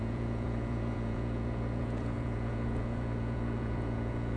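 Kymco Agility 50 scooter's 50cc carbureted single-cylinder engine running at a steady pitch while riding, heard from the rider's seat. It is a cold engine still warming up, now pulling without bogging.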